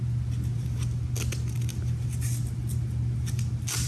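Cloth boxing hand wrap rustling as the last turn is wound and its velcro closure pressed down, with a few soft crackles and a sharper click at the end. A steady low hum runs underneath.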